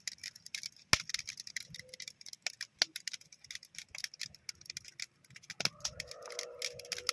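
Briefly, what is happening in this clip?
Irregular metallic clinking and rattling, with low rumbling bursts now and then, while scrap zinc is handled in a pot used as a melting crucible.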